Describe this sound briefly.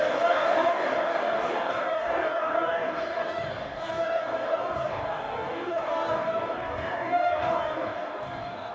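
A basketball dribbling on a hardwood gym floor, with indistinct shouts and voices from players and spectators.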